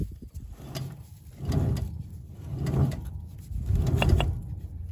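Drive sprocket and its bearing in the lower drive of a John Deere 567 round baler, spun by hand with the chain off, turning with a rough low rumble that swells each time it is pushed round, about four times. It sounds like dry bearings, a bearing that had been running hot.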